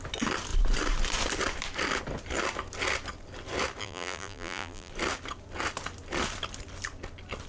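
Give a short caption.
A person biting and chewing Lay's Oven Baked potato chips.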